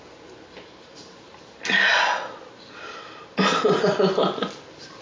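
A woman's breath out, strong and breathy, about two seconds in. About a second later comes a run of short breathy voiced sounds, about six a second, as she takes a forkful of food into her mouth.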